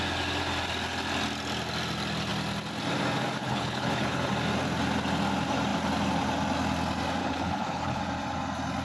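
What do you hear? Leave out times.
Sonalika DI-50 RX tractor's diesel engine running steadily under load while it drives a rotary tiller through dry soil.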